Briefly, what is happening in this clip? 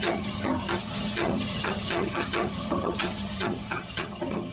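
Wooden spatula scraping and knocking against a steel pot in quick, irregular strokes, stirring sliced onions and whole spices frying in mustard oil, with a faint sizzle under a steady low hum.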